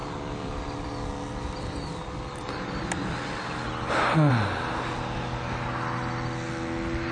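A radio-controlled model airplane's small fuel-burning engine drones steadily overhead. About four and a half seconds in comes a loud, quick sweep falling steeply in pitch.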